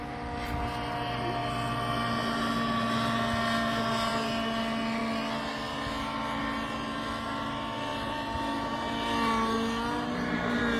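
Radio-controlled model helicopter running overhead: a steady, even motor-and-rotor tone. Near the end the pitch dips and rises several times as the helicopter manoeuvres.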